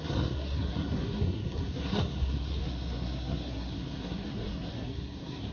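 Fishing boat under way: a steady low engine rumble with wind buffeting the microphone and water rushing past the hull. The rumble eases a little about three and a half seconds in.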